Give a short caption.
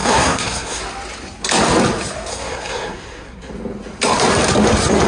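Honda walk-behind lawn mower's single-cylinder four-stroke engine pull-started cold on starting fluid.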